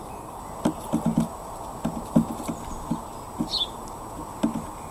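Great spotted woodpecker pecking at a wooden feeder post: irregular sharp taps, some single and some in quick runs of two or three. A short high chirp falls in pitch about three and a half seconds in.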